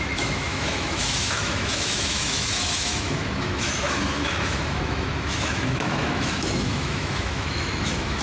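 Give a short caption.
Servo-driven automatic carton bagging machine running through its cycle.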